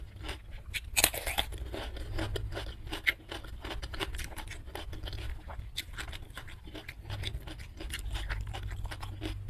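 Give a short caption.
Close-miked eating sounds: fingers working rice and sambal, wet chewing, and crunchy bites of raw cucumber, with many sharp mouth clicks and a few louder crunches.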